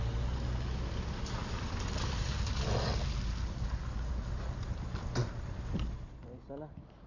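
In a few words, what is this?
vehicle engine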